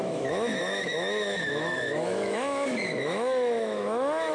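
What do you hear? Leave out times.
Motorcycle engine revving up and down again and again as the bike is held in a drift, its rear tyre spinning on the asphalt.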